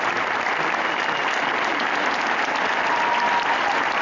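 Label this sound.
applause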